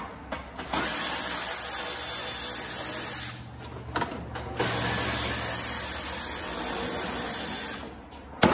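Milwaukee cordless 3/8-inch electric ratchet running in two steady bursts of about three seconds each, backing out two 10 mm bolts; the first starts about half a second in and the second after a short pause. A single sharp click near the end.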